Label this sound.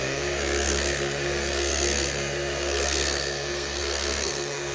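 air compressor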